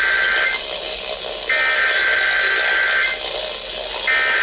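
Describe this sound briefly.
Emergency Alert System SAME header data tones heard through a radio's speaker. Three bursts of data tones.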